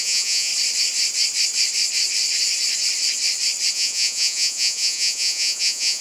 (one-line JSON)
{"title": "Calot, Azillanet (France) - Cicada during summer (South of France)", "date": "2020-07-22 15:00:00", "description": "Sound recording of cicada singing during the summer in South of France (Minervois).\nRecorded by a setup ORTF with 2 Schoeps CCM4\nOn a Sound Devices Mixpre 6 recorder", "latitude": "43.33", "longitude": "2.75", "altitude": "194", "timezone": "Europe/Paris"}